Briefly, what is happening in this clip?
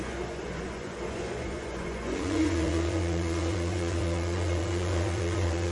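Mini aluminium jet boat's Kawasaki 650 engine running at high revs under way.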